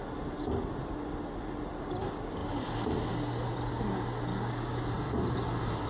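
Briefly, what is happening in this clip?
A car running at low speed over steady background noise.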